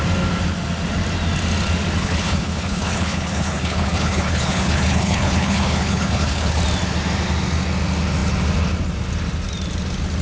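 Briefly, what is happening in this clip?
Vintage farm tractor engines running as the tractors drive past one after another.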